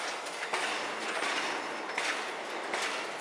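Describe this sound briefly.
Open-die forging press repeatedly coming down on a red-hot nickel alloy bar.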